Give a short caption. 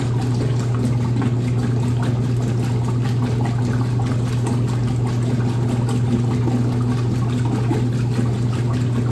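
Top-loading washing machine with water rushing steadily over a constant low electrical hum.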